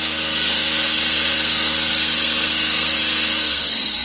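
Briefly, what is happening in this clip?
Ashok Leyland Dost's diesel engine running steadily, kept running to circulate radiator-flush cleaner through the cooling system.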